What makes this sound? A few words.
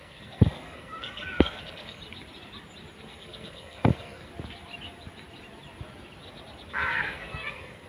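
birds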